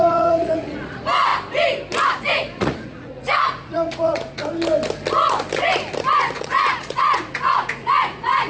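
A marching-drill squad shouting in unison: a long held shouted command at the start, then short barked syllables, settling into a regular chant of about two shouts a second from the middle on. Sharp thumps land with the shouts.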